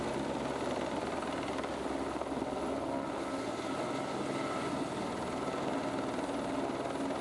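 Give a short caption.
Eurocopter AS350 Ecureuil single-turbine helicopter flying low overhead with a long line slung beneath it: a loud, steady sound of main rotor and turbine.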